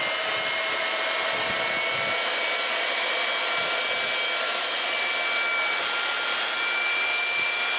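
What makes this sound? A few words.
belt sander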